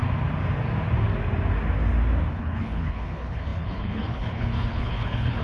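Steady low rumble of motor traffic, with a faint engine tone rising in pitch about halfway through.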